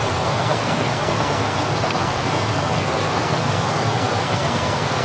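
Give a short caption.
Mountain river rushing steadily over rocks and rapids.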